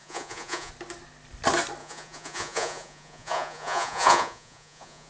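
Workbench handling sounds: light clicks and taps, then several louder rustling scrapes from about one and a half to four and a half seconds in, as a large foam model-aircraft wing is lifted and moved over a cutting mat.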